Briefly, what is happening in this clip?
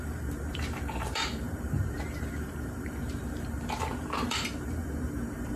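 Metal ladle clinking against a pot and a ceramic mug while thick atole is ladled into the mug.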